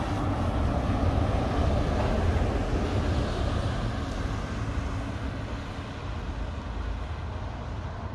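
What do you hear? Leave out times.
Ride noise heard from inside a Solaris Trollino 18 trolleybus in motion: a steady rumble and hiss of the electric drive and the tyres that swells and fades with speed.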